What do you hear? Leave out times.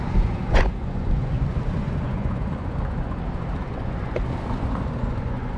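Steady low rumble and rushing noise from riding a bicycle with a handlebar-mounted action camera, with a few sharp clicks and knocks.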